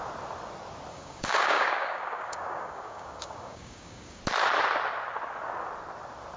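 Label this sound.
pistol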